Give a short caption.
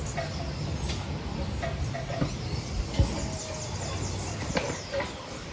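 Wind rumbling across the microphone and through the trees, with scattered bird chirps and short calls throughout.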